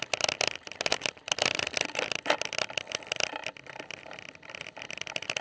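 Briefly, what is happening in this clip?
Kona Abracadabra mountain bike rattling and clattering over a rocky trail, heard through a camera mounted on its frame: a dense, constant chatter of clicks and knocks from the chain, suspension and tyres on rock.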